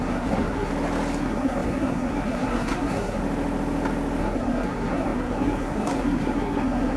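John Deere 1025R compact tractor's three-cylinder diesel engine idling steadily. A voice comes in near the end.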